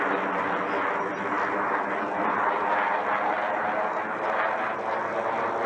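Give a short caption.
Romanian Air Force MiG-21's afterburning turbojet engine running loud and continuous as the jet climbs and circles overhead. Its tone has a hollow phasing that sweeps down and back up as the aircraft passes.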